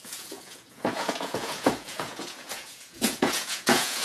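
Tissue paper rustling and crinkling as a sneaker is handled in a cardboard shoebox, with a few sharper knocks of the box.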